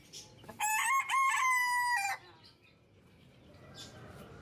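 Rooster crowing once, a single crow of about a second and a half that steps up in pitch and is then held.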